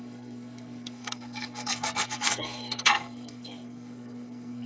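A quick series of rasping, rubbing strokes on a cutting board, about five a second, lasting about two seconds and ending with a louder scrape a little after the three-second mark, as a prosciutto roll is worked on the board.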